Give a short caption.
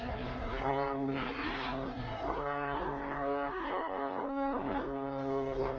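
The Muscle Biplane, a Pitts S-2S aerobatic biplane, flying aerobatics: its piston engine and propeller run hard and steadily.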